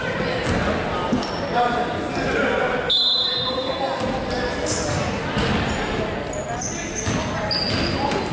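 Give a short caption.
A basketball bouncing on a hardwood gym floor amid spectator chatter, echoing in a large hall, with short high squeaks scattered through.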